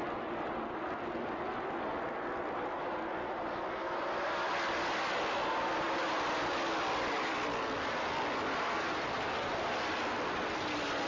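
A pack of NASCAR Modified race cars running at racing speed, their V8 engines making a continuous dense drone. It grows louder and brighter about four and a half seconds in as the cars come close past the grandstand.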